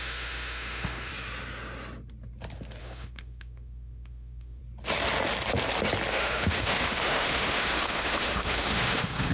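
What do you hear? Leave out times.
Plastic air-cushion packaging and cellophane-wrapped planner covers crinkling and crackling as hands unpack a shipping box.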